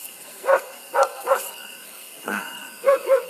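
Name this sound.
dog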